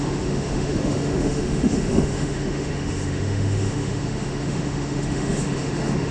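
Engine of a tire-handling lift truck running steadily at idle, with a short knock about two seconds in.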